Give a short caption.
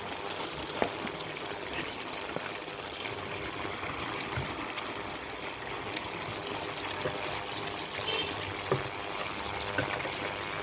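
Boiled boroi (jujube 'plums') sizzling steadily in hot mustard oil in a frying pan, with a few sharp pops.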